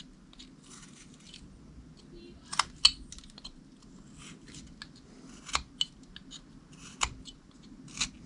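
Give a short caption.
A carving knife cutting into wood by hand: quiet, irregular short cuts, clicks and brief scrapes, a few sharper ones standing out.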